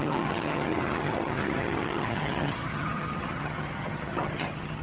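Street traffic noise with a vehicle passing during the first couple of seconds and then fading. Near the end come two sharp clinks of steel utensils.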